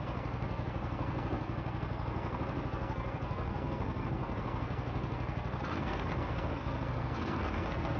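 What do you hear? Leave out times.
Buell Blast's single-cylinder engine idling steadily as it warms up, with a few short throttle blips.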